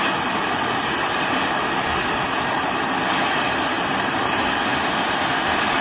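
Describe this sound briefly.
Propane torch flame burning with a steady hiss.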